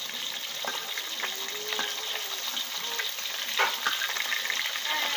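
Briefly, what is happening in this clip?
Two whole barramundi deep-frying in oil in a steel wok, a steady sizzle.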